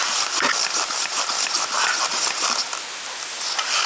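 Hand pump and pressure gauge being handled on an outboard lower unit: a sharp click about half a second in, then a few faint ticks and knocks.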